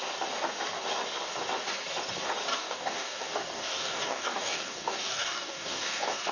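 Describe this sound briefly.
Steady hissing, rattling machinery noise with scattered light clicks and knocks, from the mill's running wooden and iron drive gear.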